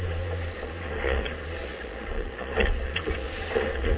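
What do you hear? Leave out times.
Wind buffeting the microphone as a deep, uneven rumble over the rush of water, as a boat runs through choppy waves with frequent irregular slaps and splashes against the hull.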